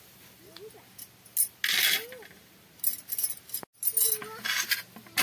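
Steel spoon clinking against a stainless-steel bowl as spice powder is tapped in, a series of light metallic clinks.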